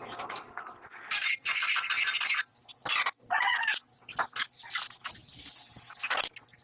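Metal clinks and scrapes from steel rods and a cast iron bench vise being handled and tightened. The sounds come in short irregular bursts, with a longer rasping stretch about one and a half seconds in.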